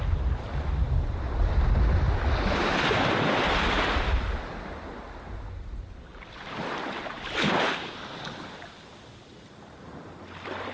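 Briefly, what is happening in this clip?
Ocean surf washing onto a beach.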